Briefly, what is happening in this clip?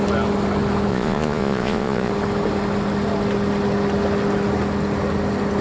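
A motor boat's engine running steadily as the boat passes, with an even low hum.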